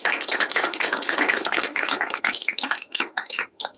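Audience applauding: a burst of hand clapping that thins out and dies away near the end.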